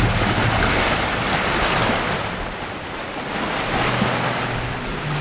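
Steady hiss of wind and sea waves. A low steady tone comes in near the end.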